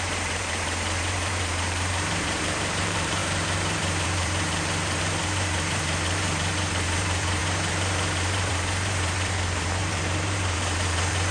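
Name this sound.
car engine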